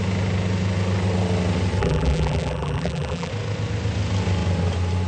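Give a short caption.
DEUTZ-FAHR tractor's diesel engine running hard to drive an FAE UMM/DT 225 forestry mulcher, whose rotor chews through the branches of a felled avocado tree. The engine note sags and recovers several times as the rotor bites into wood, with a few sharp cracks of wood being smashed.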